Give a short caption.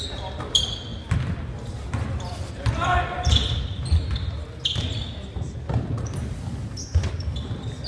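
Basketball game in a reverberant gym: the ball bouncing on the hardwood floor, sneakers squeaking and players calling out.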